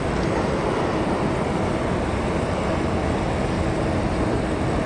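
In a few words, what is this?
city ambience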